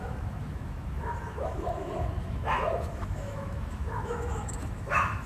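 Pug puppies giving small yips and whines while they tussle and mouth at each other, with two sharper, louder yelps, about two and a half seconds in and again near the end.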